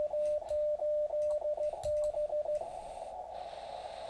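Elecraft KX3 transceiver's CW sidetone: a steady beep keyed on and off in Morse code as the rig transmits on 80 metres. A little under three seconds in the keying stops, and the receiver's narrow-filtered hiss takes over.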